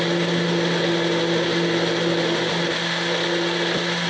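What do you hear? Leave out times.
NutriBullet blender motor running steadily, blending a green smoothie in almond milk.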